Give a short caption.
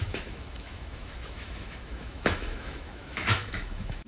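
Sharp knocks and taps of a corgi's paws and a cat's swats against a wooden cabinet.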